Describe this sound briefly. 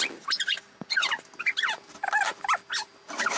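Scissors snipping through plastic wrapping.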